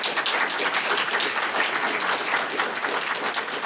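Audience applauding, a dense clatter of many hands clapping that thins out slightly near the end.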